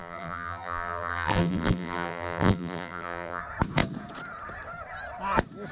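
Shotguns firing at a flock of snow geese: six shots over about four seconds, two of them in quick pairs. Snow geese calling overhead throughout, the honking swelling louder near the end.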